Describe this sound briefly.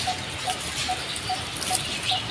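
Birds calling.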